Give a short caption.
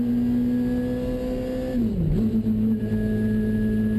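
Honda CBR954RR Fireblade inline-four motorcycle engine swapped into a Subaru 360, heard from inside the cabin.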